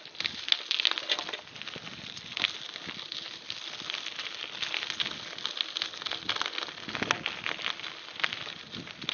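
Footsteps crunching on a gravel path: irregular crackles over a steady high hiss.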